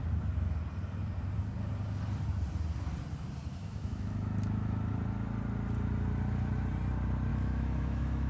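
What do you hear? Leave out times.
Small engine of an auto-rickshaw (tuk-tuk) running under way, heard from inside the cab with road noise.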